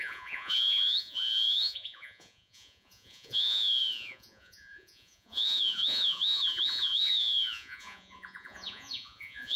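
Caged white-rumped shamas singing loud, clear whistled phrases with short pauses between them. Two of the phrases are quick runs of repeated rising-and-falling notes. Between phrases come softer scratchy chattering notes.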